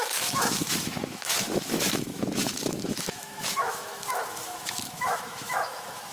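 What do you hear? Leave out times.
Dogs barking and baying after a bear they have just taken off after.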